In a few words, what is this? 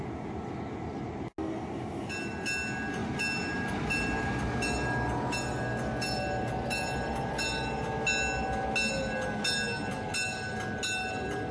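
crossing bell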